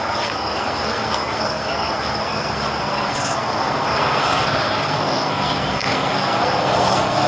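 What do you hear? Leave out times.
A cricket-like insect chirping in a steady, rapidly pulsing high trill that does not let up, over a rustling hiss.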